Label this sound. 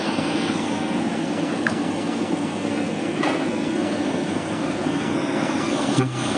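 truck engine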